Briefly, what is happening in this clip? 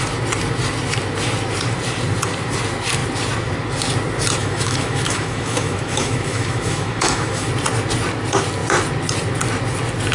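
Metal fork stirring sugar into mashed banana in a ceramic bowl: a continuous run of light clicks and scrapes against the bowl.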